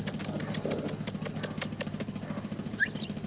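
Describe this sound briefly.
A small engine idling steadily, a low even hum with a fast fine pulse.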